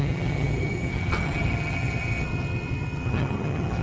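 Drill rig running with a steady low hum. About a second in there is a click, and a steady high whine comes in as the drill starts up.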